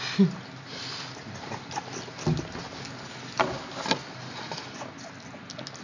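Staffordshire bull terrier puppies under a month old moving and feeding at a milk bottle: scattered small clicks, smacks and rustles, with a short sharp sound about half a second in and sharper clicks around two and a half and three and a half seconds in.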